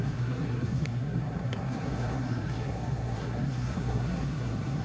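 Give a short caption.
Combine harvester's engine running steadily, with a few light clicks and knocks.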